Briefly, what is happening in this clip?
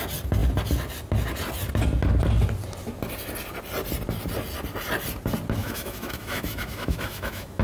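Someone writing.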